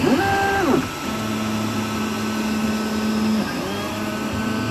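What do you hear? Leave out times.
FDM 3D printer running a print, its stepper motors whining at changing pitches as the print head moves.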